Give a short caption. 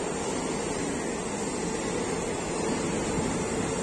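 Coaches of the 22615 Tirupati–Coimbatore Intercity Superfast Express running past at speed: a steady rumble and rattle of wheels on the track.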